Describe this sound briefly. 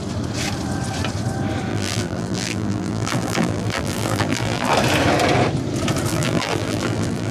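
Wet gill net being hauled by hand over the side of a wooden boat: scattered knocks and brief rustles and splashes of mesh, floats and water against the hull, over a steady low hum.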